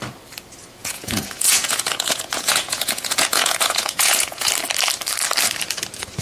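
Packaging crinkling and rustling in irregular crackles as trading cards are taken out and handled. It starts faintly and gets busier from about a second in.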